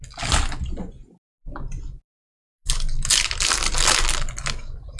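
Packaging crinkling, tearing and scraping as trading card boxes and foil packs are opened and handled, in several bursts, the longest from about two and a half seconds in to near the end.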